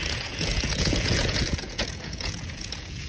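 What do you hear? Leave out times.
Bicycle rolling over a leaf-covered dirt trail: tyre rumble and frame rattle, with wind buffeting the microphone.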